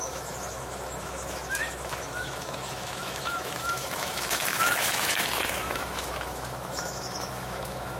At the community gardens. Rumbling of the irrigation channel. Passing-by of a bike and a train.
Ille-sur-Têt, France, 18 July 2011